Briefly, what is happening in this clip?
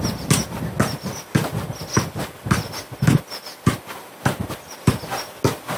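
Football (Adidas Tango 12) being juggled.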